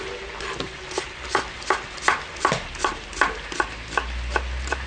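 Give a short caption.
Kitchen knife slicing an onion on a wooden cutting board.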